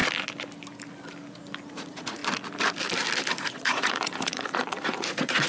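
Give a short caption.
Cats eating dry kibble, with quick irregular crunches of chewing and clicks of kibble against a Foamex (PVC foam board) tray, picked up close by a microphone at the tray.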